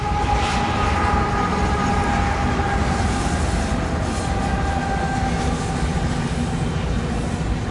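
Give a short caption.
Double-stack intermodal freight train passing close by: a steady rumble of wheels on rail.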